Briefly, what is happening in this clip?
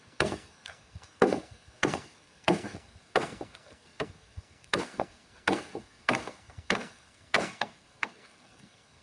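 Machete chopping bamboo.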